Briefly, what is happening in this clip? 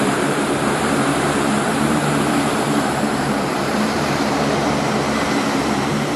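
A C-130J Super Hercules's Rolls-Royce AE 2100 turboprop engines running steadily with propellers turning on the ground, a constant propeller drone and hum.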